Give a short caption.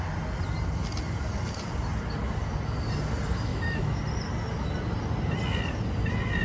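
Train rolling past on the mainline: a steady low rumble of wheels on rail that grows slowly louder, with short high wheel squeals coming and going.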